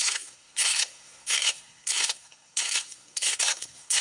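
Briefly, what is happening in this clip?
A metal hoe scraping and chopping through a pile of sand and gravel, mixing it for concrete.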